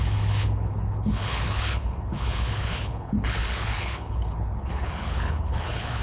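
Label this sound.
squeegee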